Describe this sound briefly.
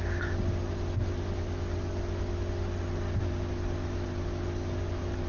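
Steady electrical mains hum in the recording, made of several even tones, with a few faint clicks scattered through it.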